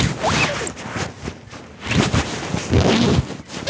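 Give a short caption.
Clothing fabric rubbing and rustling loudly against a phone's microphone inside a pocket, in irregular scrapes and swishes.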